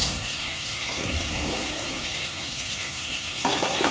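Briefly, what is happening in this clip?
Marinated chicken pieces sizzling steadily as they shallow-fry in hot coconut oil in a pan, with a few light knocks as pieces are dropped in and moved about.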